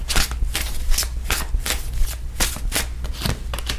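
A deck of tarot cards being shuffled by hand: quick, irregular slaps of cards against each other, about three or four a second, thinning out near the end.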